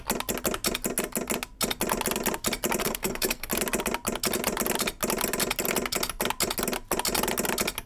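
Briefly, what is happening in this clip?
IBM 5251 beamspring keyboard being typed on steadily, each beamspring switch clicking as it is pressed, with the keyboard's solenoid off.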